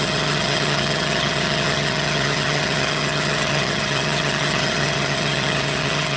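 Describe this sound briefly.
A small engine running steadily.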